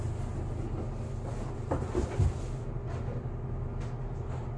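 A large cardboard shipping box being handled and set aside: a few soft knocks and scrapes, two close together about two seconds in and one near the end, over a steady low room hum.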